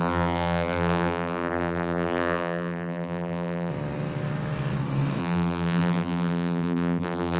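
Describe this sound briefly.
Several pit bikes racing at once, their small engines revving hard, the pitch climbing and dropping again and again as the riders accelerate, shift and brake through the corners.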